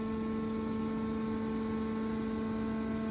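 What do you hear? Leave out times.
Hydraulic power unit of a scrap steel baler running as the lid cylinder drives the lid closed over the press box: a steady, even hum of several held tones.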